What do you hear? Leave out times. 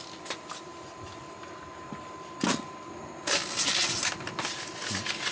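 A hinged wooden cutting board clicking as it is unfolded.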